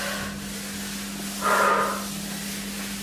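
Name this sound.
towel sliding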